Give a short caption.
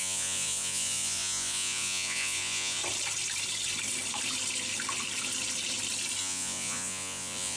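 Water running steadily from a tap into a sink.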